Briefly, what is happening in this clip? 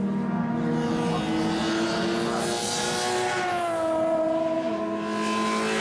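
Historic racing cars' engines revving hard as the cars accelerate past one after another, pitch climbing and dropping back again and again with the gear changes.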